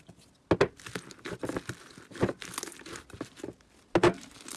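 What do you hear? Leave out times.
Hands squeezing, pressing and stretching slime, giving a dense run of crackling, popping clicks.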